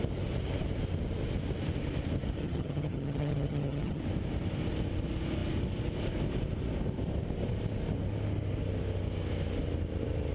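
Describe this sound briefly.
Ducati Diavel's L-twin engine running in city traffic as heard from on the bike, its note rising and falling with the throttle several times as it pulls away and slows.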